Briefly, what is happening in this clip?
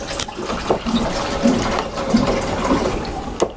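A slotted spoon stirring Jello mix and water in a plastic tub: liquid sloshing.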